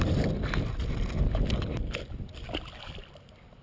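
Loud low rumbling with scattered knocks and clicks from a helmet-mounted GoPro being jostled as the wearer moves and handles a fish. It dies down about two and a half seconds in.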